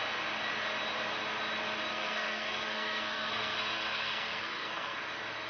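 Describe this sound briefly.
Multiple tie tamper running on the track.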